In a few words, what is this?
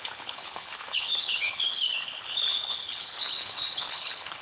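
bird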